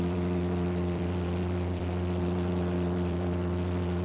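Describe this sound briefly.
Cabin noise of a de Havilland Canada DHC-6 Twin Otter in flight.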